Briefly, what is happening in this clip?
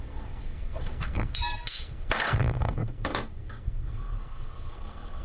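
Irregular metal clinks and knocks from a steel crankshaft's flywheels being turned on centres and tapped with a flat metal bar to true them, in a few clusters, over a steady low hum.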